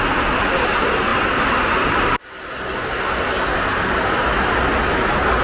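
Steady city street traffic noise. About two seconds in, the sound cuts off abruptly and then fades back up to the same traffic noise.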